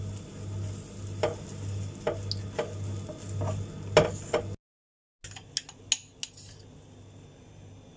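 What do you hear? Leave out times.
Spatula knocking and scraping against a nonstick frying pan while soufflé pancakes cook, several light clicks over a low pulsing hum.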